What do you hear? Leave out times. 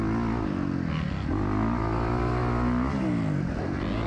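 Dirt bike engine racing on a motocross track, its pitch climbing as the throttle opens and dropping back when it shuts off, over and over, with a steady low rumble beneath.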